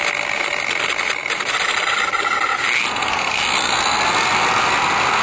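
Small handheld grinder running at speed, its bit grinding into a steering wheel hub. The steady high whine drops to a lower pitch about two and a half seconds in.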